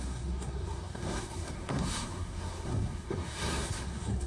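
A sharp knock about two seconds in and a softer thud about a second later, with rustling, as a large gear bag is lifted and shoved into a pickup truck's bed.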